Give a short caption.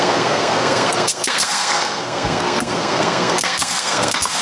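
Pneumatic brad nailer firing brads into birch plywood box panels.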